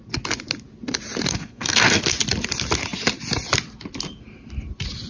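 Wrapper of a Panini Illusions trading-card pack being torn open and crinkled by hand: a run of short tearing and rustling noises, loudest about one and a half seconds in, then fainter handling.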